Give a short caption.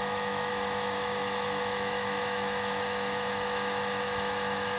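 Freshly repaired Kärcher HD 5/15 C pressure washer running with a steady hum under the hiss of the spray.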